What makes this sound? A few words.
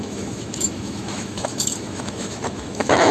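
zipper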